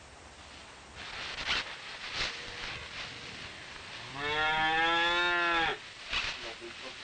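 A cow mooing once, a single call of about a second and a half near the middle, with a few scattered knocks and rustles before and after it.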